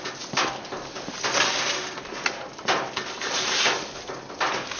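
Snow being scraped and pushed across a hard terrace floor with a long-handled snow scraper, in about five separate swishing strokes.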